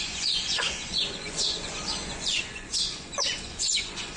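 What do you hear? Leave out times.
Newborn chicks peeping.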